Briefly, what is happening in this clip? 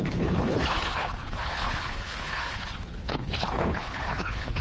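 Wind buffeting an action camera's microphone while skiing downhill, a steady loud rushing that rises and falls with speed. Skis scrape and chatter on packed snow underneath it.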